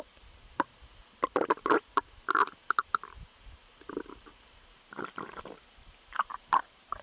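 A person's stomach rumbling and gurgling in a series of short, irregular gurgles, loudest about two seconds in and again near the end: digestion after overeating.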